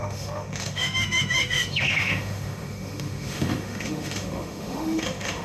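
Mynah calling: a quick run of about five repeated chattering notes about a second in, then a harsh falling call, followed by fainter chirps and clicks.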